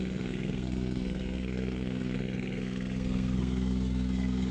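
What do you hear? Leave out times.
Bangka outrigger boat's engine running steadily at an even pitch, over a steady hiss of splashing water.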